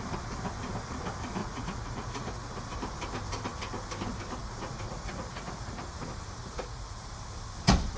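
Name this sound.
tailgate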